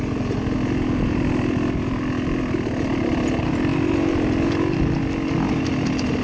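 Dirt bike engine running close by, its revs rising and falling with the throttle.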